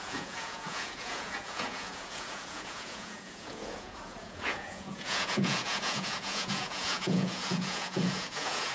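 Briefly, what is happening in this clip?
Hand sanding of primed car body panels with sandpaper.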